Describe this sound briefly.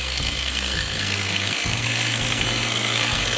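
Gas-powered two-stroke Stihl chainsaw with a long bar bucking a log, its engine pitch rising and sagging as the chain works through the wood. It eases off briefly a few times between cuts.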